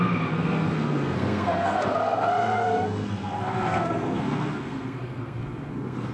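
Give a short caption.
Peugeot 306 hatchback's engine being driven hard on a race track, revving up and dropping back again and again through gear changes and corners, with tyres squealing at times.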